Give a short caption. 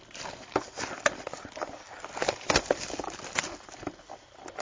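Cardboard card boxes being handled and shifted on a table, with crinkling plastic shrink-wrap and irregular knocks and taps.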